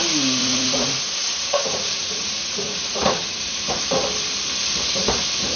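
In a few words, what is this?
frying food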